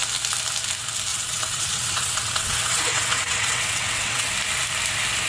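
Lamb shanks sizzling in hot oil in an enamelled pan as they are laid in to sear: a steady frying hiss with light crackles.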